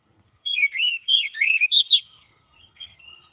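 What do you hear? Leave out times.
Oriental magpie-robin (kacer) singing.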